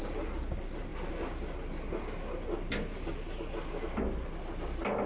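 Steady rumble of a slow-moving vehicle, with a few sharp knocks and clunks; the loudest comes about four and a half seconds in.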